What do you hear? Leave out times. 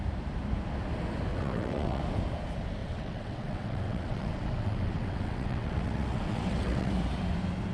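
Traffic on a rain-soaked road.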